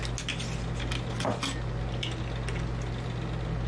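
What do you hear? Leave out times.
Handling knocks and clicks as a chainsaw body is tipped on the bench and a fuel bottle and plastic funnel are set in place.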